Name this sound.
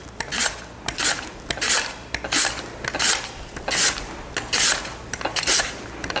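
mandoline slicer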